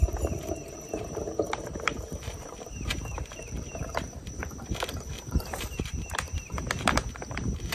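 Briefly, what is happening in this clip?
The last of the hummingbird nectar dripping and trickling from a squeezed, nearly empty plastic bag into a glass feeder jar, with scattered small drips and bag-handling clicks. The bag is running out.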